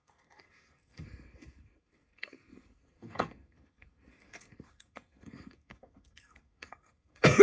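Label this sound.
cough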